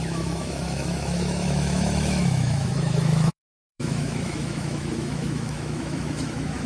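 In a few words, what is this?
vehicle engine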